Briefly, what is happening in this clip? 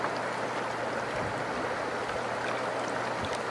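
Shallow river water flowing steadily over rocks and gravel, a continuous even rippling.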